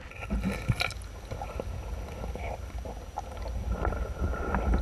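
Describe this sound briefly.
River water heard underwater.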